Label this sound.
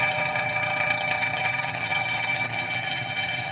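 vacuum pump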